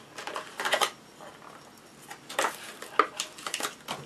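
Card-backed plastic blister packaging being handled and opened, giving a series of short clicks and crinkles in a few scattered clusters.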